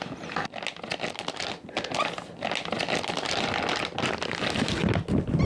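Thin clear plastic bag crinkling and rustling as a camera is slid out of it and unwrapped by hand, in a run of irregular crackles that is busiest in the middle.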